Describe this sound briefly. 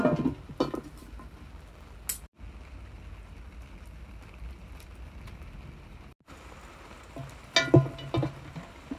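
Cast-iron Dutch oven lid, loaded with glowing charcoal briquettes, clanking against the pot as it is handled and set in place.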